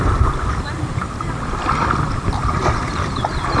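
Water splashing and rippling around a plastic kayak running through a shallow riffle, with paddle strokes and small scattered knocks.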